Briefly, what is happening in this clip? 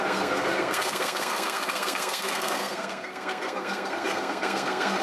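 Tractor-driven Red Dragon RP200 wood chunker, six knives per shaft, chopping a long branch into short chunks.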